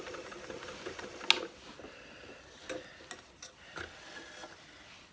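Ashford e-Spinner 3 electric spinning wheel running, its motor and flyer making a faint steady hum, then a sharp click about a second in, after which it is quieter. Light clicks and rattles follow as hands handle the wooden flyer and bobbin.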